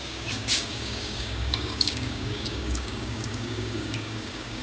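Thick matar paneer curry being spooned into a bowl: soft wet squelches and a few light clicks, over a low steady hum.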